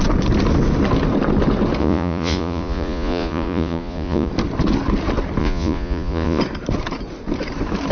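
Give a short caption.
Enduro mountain bike ridden over rough, rocky trail: an irregular clatter of knocks and rattles from the tyres, chain and frame over the bumps, above a steady rumble.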